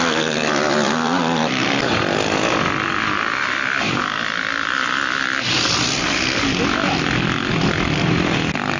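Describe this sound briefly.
Racing quad (ATV) engines revving on a dirt motocross track, the pitch rising and falling as the riders accelerate through the corners.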